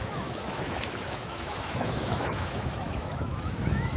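Small sea waves lapping and washing over a shallow sandy shoreline, with wind rumbling on the microphone.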